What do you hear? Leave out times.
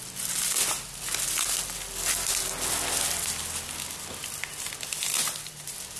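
Black plastic mailer bag being slit with a snap-off utility knife and pulled apart by hand, the plastic crinkling and tearing with a series of sharp, irregular crackles.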